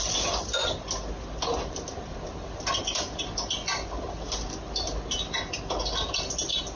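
Gas range's spark igniter clicking repeatedly as a burner knob is turned to light the burner, about three or four clicks a second for several seconds. A short rustling noise comes first.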